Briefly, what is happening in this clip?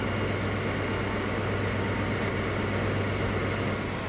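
Steady diesel engine drone with a strong low hum and several steady tones.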